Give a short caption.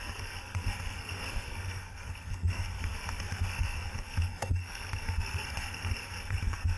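Downhill mountain bike ridden fast over a rough, bumpy dirt course, heard from a GoPro on the bike or rider: constant wind rumble on the microphone with frequent sharp knocks and rattles from the bike over the bumps.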